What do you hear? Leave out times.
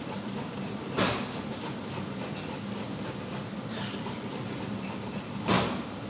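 Handheld metal grater scraping a vegetable into a plastic basin in quick repeated strokes.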